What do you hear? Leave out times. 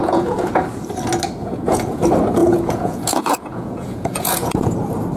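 Ratchet wrench clicking as spark plugs are turned out of an air-cooled aircraft engine's cylinder heads.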